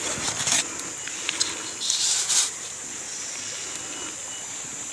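Tropical forest ambience: a steady high-pitched insect drone, with short scuffing noises about half a second in and again around two seconds in.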